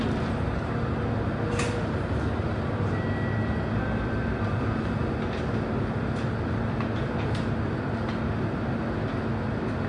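Scania K230UB city bus's diesel engine idling steadily, heard from inside the passenger cabin, with a few sharp rattles from the bus body.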